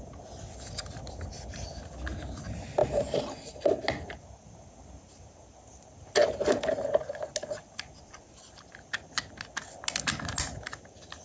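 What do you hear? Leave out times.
LEGO Technic plastic parts (gears, axles and bricks) handled and fitted together by hand: irregular sharp clicks and short rattles.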